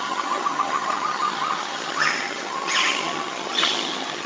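Macaque monkeys calling: a rapid, pulsing trill for the first second and a half, then three short calls about a second apart that each sweep sharply upward, over steady background hiss.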